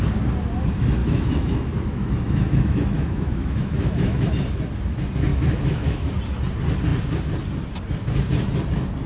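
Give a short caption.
Tank cars of a BNSF oil train rolling past, a steady loud rumble of steel wheels on rail.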